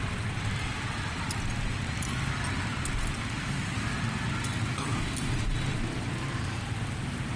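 Church room tone: a steady low hum with faint background noise, broken by a handful of sharp, light clicks and clinks spread through it.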